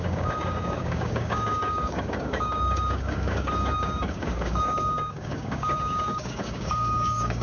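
Caterpillar D7R Series II bulldozer backing up: its back-up alarm beeps about once a second, each beep about half a second long, over the steady rumble of the diesel engine.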